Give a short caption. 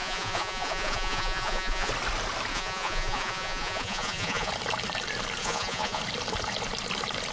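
Water of a small spring-fed mountain stream running and splashing over rocks.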